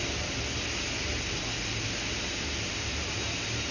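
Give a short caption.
Steady hiss and hum of forge-shop machinery around an electro-hydraulic die forging hammer, with a faint steady high whine.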